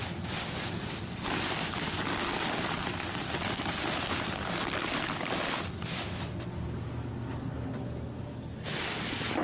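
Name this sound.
plastic bag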